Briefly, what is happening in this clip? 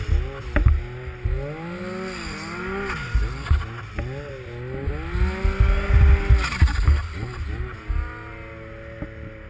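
Snowmobile engine repeatedly revving up and backing off as the throttle is worked through deep powder snow.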